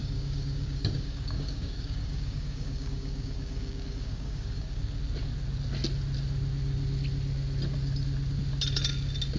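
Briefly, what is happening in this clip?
Fire engine's motor running steadily with a low drone. A few sharp metallic clinks and knocks come through.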